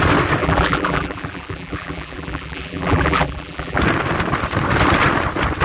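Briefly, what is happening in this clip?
Typhoon wind and driving rain, the wind gusting hard and buffeting the microphone.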